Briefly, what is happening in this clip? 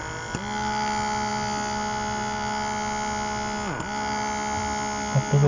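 Small electric vacuum pump of a rechargeable blackhead suction cleaner running with a steady hum, its pitch sagging and recovering several times as the tip is moved over facial skin.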